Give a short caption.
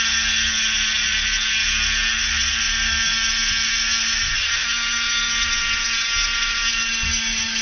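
130-watt Mac Allister MSRT 130 rotary tool switched on and running at a steady speed through its flexible shaft, a high-pitched whine over a low hum.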